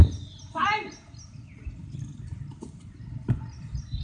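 A single heavy thud of a body landing in soft sand after a forward dive, followed about half a second later by a short cry from a person's voice.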